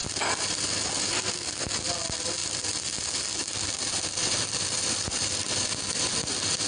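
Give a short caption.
Stick (shielded metal arc) welding on a steel excavator bucket.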